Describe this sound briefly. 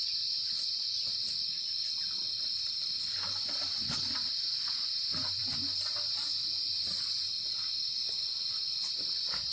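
Steady, high-pitched insect chorus.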